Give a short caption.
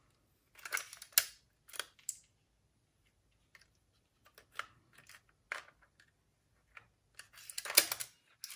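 A faint steady hum with fine rapid ticking.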